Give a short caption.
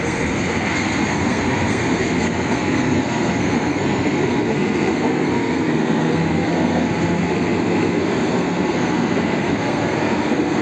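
EN57 electric multiple unit pulling out and passing close by, its wheels and motors running steadily.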